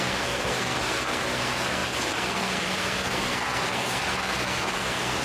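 Steady room hiss with a low hum, and a few faint taps of chalk on a blackboard about three and a half seconds in.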